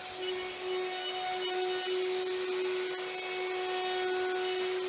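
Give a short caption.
Hitachi plunge router on a trammel arm cutting a curved arc through a board: the motor runs with a steady high whine, and the bit cutting the wood adds a hiss. It is cutting the radius of a jig used to true up an arched head.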